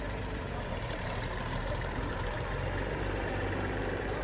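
Oliver 1755 tractor's six-cylinder engine running steadily at a low, idle-like speed as the tractor rolls slowly past.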